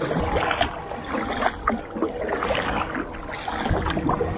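A kayak moving through calm water: water lapping and trickling along the hull, with small scattered knocks and clicks.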